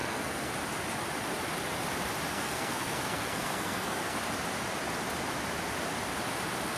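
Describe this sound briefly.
Flume Brook's rushing water cascading over rocks: a steady, even rush with no pauses.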